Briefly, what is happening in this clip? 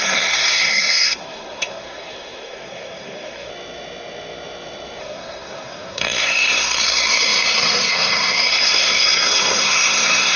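A 6-inch bench grinder's wheel grinding the steel edge of a lawn mower blade to sharpen it, in two loud spells.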